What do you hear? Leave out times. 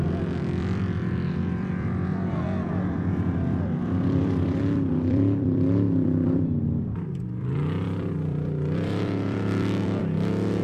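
Vehicle engines running and revving, their pitch stepping and gliding up and down.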